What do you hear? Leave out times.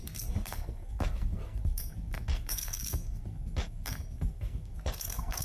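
Poker chips clicking against each other as a player shuffles and handles a stack of chips at the table, in irregular clusters of sharp clicks, over a low steady rumble.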